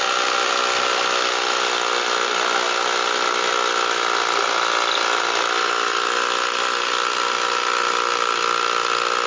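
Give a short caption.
AEG BH-22E rotary hammer drilling into a masonry block, motor and hammer action running steadily under load.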